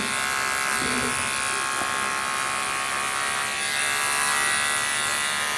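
Electric dog-grooming clipper fitted with a #15 blade, running with a steady buzz while trimming hair at the inside corners of a dog's eyes.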